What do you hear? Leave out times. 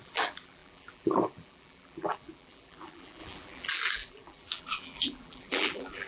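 Kitchen food-preparation sounds: a run of sharp knocks and clinks of ingredients and utensils on a plastic cup.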